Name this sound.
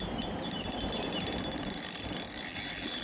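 fishing reel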